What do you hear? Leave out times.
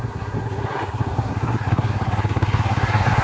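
Yamaha FZ25's single-cylinder engine running steadily at cruising speed, with road and wind noise.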